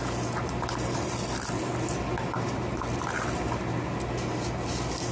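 Small clicks and brief light scratching from hands handling things on a work table, over a low steady hum.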